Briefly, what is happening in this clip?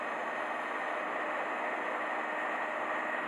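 Honda Hornet 250 motorcycle engine accelerating through the gears.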